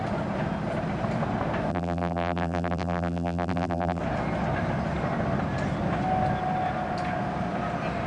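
Cedar Point's Raptor, an inverted roller coaster, with its train climbing the chain lift hill: a steady mechanical rumble with faint clicks every second or so.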